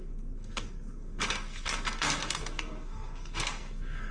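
Crinkly plastic bag of shredded Parmesan being handled, crackling and rustling in several short spells, loudest a little past the middle.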